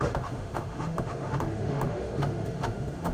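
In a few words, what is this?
hand tools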